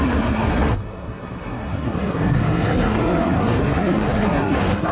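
City street traffic noise, a steady rumble with some wind on the microphone; it cuts off abruptly about a second in, drops lower, then builds back up.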